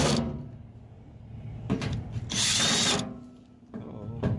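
Cordless drill driving screws into a van's sheet-metal door panel in two short bursts, one at the start and another for about a second around two and a half seconds in.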